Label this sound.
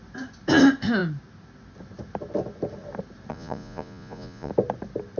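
throat clearing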